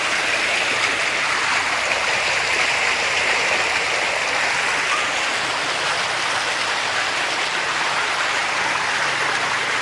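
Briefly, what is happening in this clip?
Muddy water rushing along a freshly dug earthen drainage ditch: a steady, even rush of flowing water.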